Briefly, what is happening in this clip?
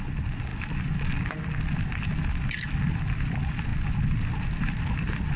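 A Specialized Tero 4.0 EQ e-bike on thick, knobbly tyres is ridden along a dirt and gravel track, making a steady low rumble of riding noise with scattered small ticks of grit.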